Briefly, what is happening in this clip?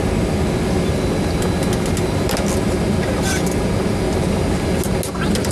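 Hand wrench turning the draw stud of a knockout punch to cut a hole in an aluminium plate: small metal clicks.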